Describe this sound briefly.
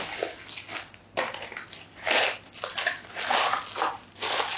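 Bubble wrap and plastic packaging crinkling and crackling as it is pulled off a wallet by hand, in a run of irregular bursts.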